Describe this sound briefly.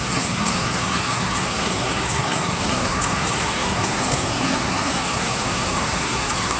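Steady outdoor background noise, a low rumbling hum like distant road traffic, with a faint steady high tone and scattered faint high ticks.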